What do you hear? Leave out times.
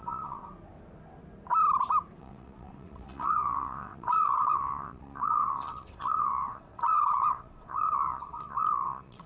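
Zebra dove (perkutut) cooing.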